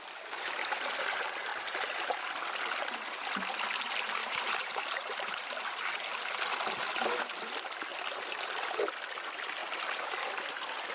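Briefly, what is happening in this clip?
Small mountain creek trickling and splashing over rocks, a steady rush of water.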